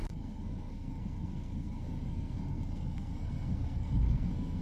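Wind buffeting a phone's microphone: a steady low rumble that swells loudly about three and a half seconds in.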